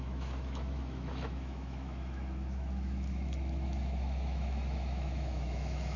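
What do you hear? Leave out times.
Takeuchi TB257FR compact excavator's diesel engine running steadily as the arm and bucket dig.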